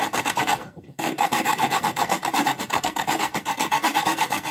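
A stick of fatwood rasped quickly back and forth over the fine teeth of a Betty Crocker handheld metal grater, with a brief pause about a second in. It is grating the resin-rich pine into fine, highly flammable dust for tinder.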